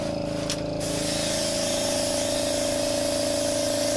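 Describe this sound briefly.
Airbrush spraying a light coat of paint onto a leather sneaker in a steady hiss, over a steady hum.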